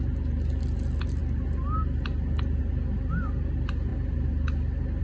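A steady low hum throughout, with three faint short rising-and-falling chirps from a campo troupial (corrupião) and several sharp ticks of its beak on the tiled counter.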